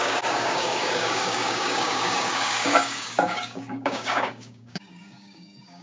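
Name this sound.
router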